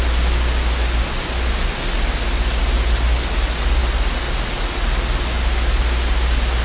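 Steady hiss over a strong low hum: the background noise floor of a computer microphone, with no other sound.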